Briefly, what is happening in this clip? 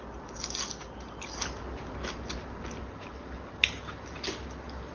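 Crunching bites and chewing of a shredded-lettuce salad, with light clicks of a metal fork against a clear plastic bowl, heard as scattered short sharp sounds.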